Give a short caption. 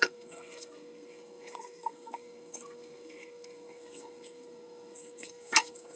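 Scattered clicks, taps and rustles from hands handling a bubble curling wand and hair.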